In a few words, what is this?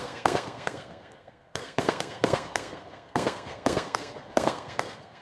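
firework battery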